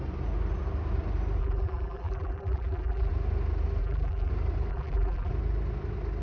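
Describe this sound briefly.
Diesel engine of a Scania city bus idling steadily up close at a stop.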